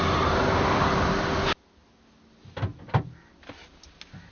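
Car driving on the road, with loud road and wind noise and a steady hum, which cuts off suddenly about one and a half seconds in. After that it is quiet inside the parked car apart from a few short clicks and knocks as the rear door is handled.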